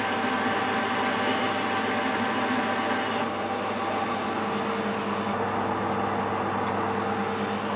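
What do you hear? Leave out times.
Metal lathe running under load with a parting tool cutting into a spinning steel bar: a steady mix of motor and gear whine with the hiss of the cut.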